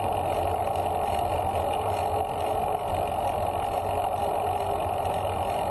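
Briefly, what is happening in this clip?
Steady wind and rolling noise from a bicycle moving at about 13 mph on asphalt, picked up by an action camera on the bike or rider.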